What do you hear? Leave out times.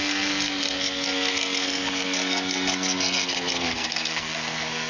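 Electric outrunner motor and propeller of a radio-controlled Tiger Moth biplane model running at low power as it taxis on the grass.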